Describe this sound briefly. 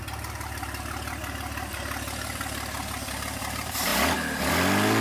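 Carbureted marine inboard engine on a test stand, idling steadily.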